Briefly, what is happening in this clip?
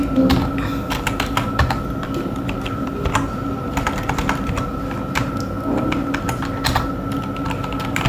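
Typing on a computer keyboard: irregular runs of keystroke clicks with short pauses between them. A faint steady hum sits underneath.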